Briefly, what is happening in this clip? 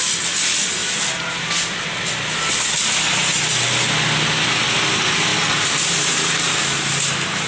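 A motor engine running with a low hum that drifts slowly in pitch, over a steady wash of outdoor noise.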